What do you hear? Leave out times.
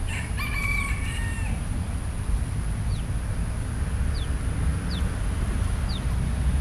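Red junglefowl roosters crowing several times in short crows, over a steady high-pitched hum and a low background rumble.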